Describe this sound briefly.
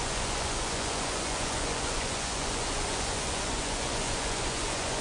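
Steady, even hiss with nothing else standing out.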